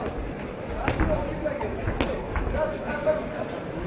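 Boxing gloves landing punches: two sharp smacks about a second apart, over the voices of the crowd and corners in the arena.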